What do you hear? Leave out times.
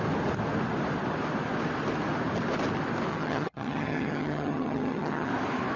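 Steady outdoor noise of wind buffeting the microphone over a low engine rumble, broken by three sudden short drop-outs where the footage is cut.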